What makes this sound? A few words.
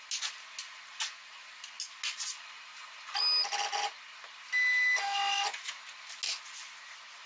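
router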